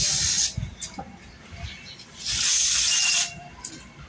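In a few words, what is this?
spray can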